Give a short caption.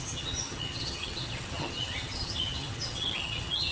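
Birds chirping.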